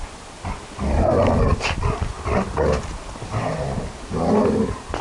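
Dogs growling in rough play: a lurcher and a German shorthaired pointer puppy, in several short bursts starting about a second in.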